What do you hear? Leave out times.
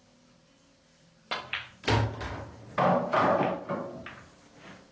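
A pool shot: the cue tip clicks against the cue ball, the balls clack together, and an object ball drops heavily into a pocket. A rattling clatter of the pocketed ball follows and dies away.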